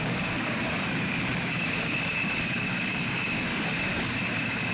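Pulling tractor's engine running steadily at idle, loud and unchanging, with no revving.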